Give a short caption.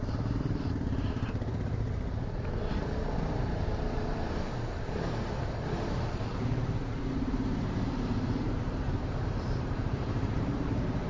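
Sport motorcycle engine running at low speed, its pitch rising and falling a little with the throttle.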